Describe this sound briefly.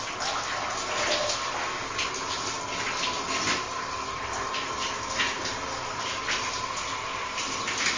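Shower running: a steady hiss of falling water spray, broken by frequent short splashes and patters, over a faint steady tone.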